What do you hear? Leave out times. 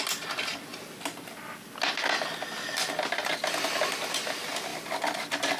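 Irregular small clicks, taps and scrapes of a screwdriver and screws being handled while the plastic fan housing of a Kodak Carousel slide projector is unscrewed.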